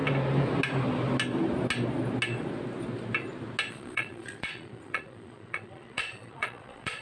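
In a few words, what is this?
socket wrench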